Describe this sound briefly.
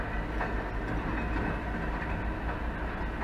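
Faun Rotopress rear-loading garbage truck's body machinery running, a steady mechanical rumble with a low hum, while its bin lifter empties a wheelie bin, giving a few short clattering knocks. Heard from inside a car behind the truck.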